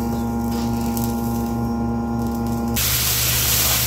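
A low steady electrical hum for about three seconds, then an abrupt change to chopped onion and garlic sizzling in garlic butter in a frying pan, a steady hiss.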